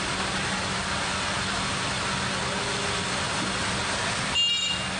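Market street noise: a motor vehicle engine running steadily with voices around it, and a short high tone about four and a half seconds in.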